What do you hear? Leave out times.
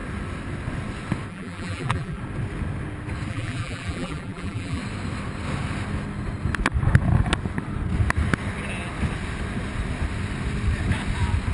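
Small speedboat running fast over choppy water, heard mostly as wind buffeting the microphone and water rushing past the hull.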